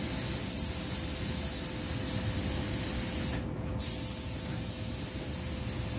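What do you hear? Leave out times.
Compressed-air gravity-feed paint spray gun hissing steadily as car body panels are sprayed.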